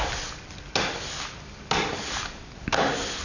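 A push broom is swept in strokes across a smooth, epoxy-coated concrete floor. There are four strokes about a second apart, each starting with a sudden scuff that fades.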